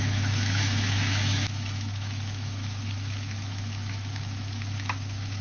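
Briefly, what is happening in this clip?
Chicken livers sizzling in a frying pan while being stirred, over a steady low hum.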